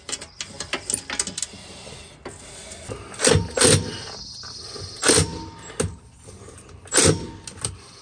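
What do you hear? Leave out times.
Milwaukee cordless drill-driver backing out the screws that hold old zinc anodes on a boat.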